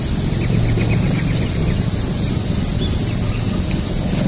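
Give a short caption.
Insects in a steady, unbroken high-pitched chorus, with a faint low background hum beneath.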